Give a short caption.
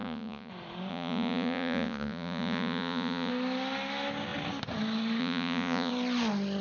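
Drag-racing car accelerating hard down the strip at full throttle. Its engine note climbs and drops back at each of about four gear changes.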